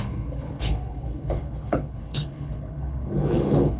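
Kitchen things being handled on the counter: five short clinks and knocks, the loudest about two and a half seconds in, then a brief rubbing sound near the end.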